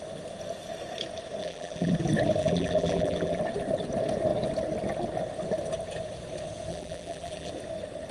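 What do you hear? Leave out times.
Underwater bubbling and rushing water heard through a submerged camera, typical of a scuba diver's exhaled bubbles.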